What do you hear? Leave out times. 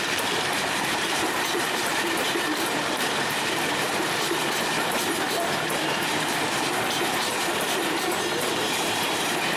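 Covered box wagons of a long freight train rolling past, their wheels clattering steadily over the rail joints in a continuous clickety-clack.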